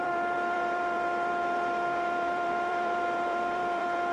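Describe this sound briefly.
Disc sander motor running at steady speed: a constant whine made of several steady tones over a hiss.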